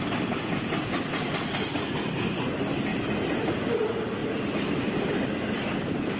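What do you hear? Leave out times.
Double-stack intermodal container train of well cars rolling past at close range. Its steel wheels make a steady, loud rumble on the rails with faint, irregular clicks.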